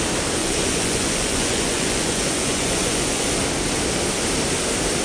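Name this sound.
waterfall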